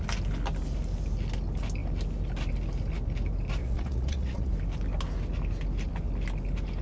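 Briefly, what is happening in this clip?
Eating sounds: chewing plus scattered clicks and crinkles as food is handled in takeout containers.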